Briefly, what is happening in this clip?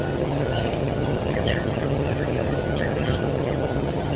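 Bush ambience at dusk.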